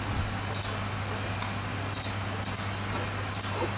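Scattered sharp clicks of a computer mouse and keyboard, many in quick pairs, over a steady low electrical hum.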